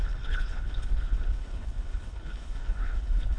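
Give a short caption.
Low rumble of wind and handling on a body-worn camera's microphone, with scattered short rustles and scrapes from hands and clothing moving over snow and ice.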